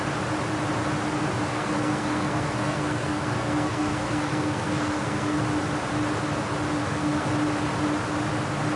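Steady room tone: a constant low hum with one faint steady tone and even hiss, with no distinct events.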